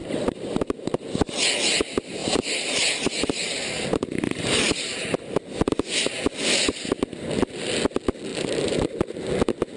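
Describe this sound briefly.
Firework rockets launching in quick succession from a rack close by: hissing whooshes several times as rockets take off, amid many sharp cracks and bangs.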